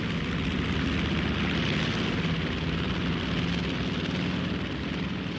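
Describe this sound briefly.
Twin-engine turboprop airplane flying past.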